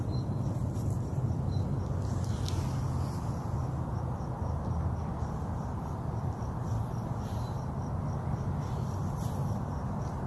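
Crickets chirping in a steady, even rhythm, with a low steady rumble underneath.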